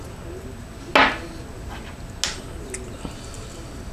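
Small hard parts clicking as a dripping atomizer is handled: one sharp clink with a brief ring about a second in, then a lighter click over a second later and a few faint ticks.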